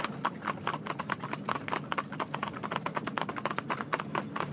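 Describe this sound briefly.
Hooves of three Shetland ponies trotting together on a tarmac road: a rapid, steady run of overlapping clip-clop hoofbeats.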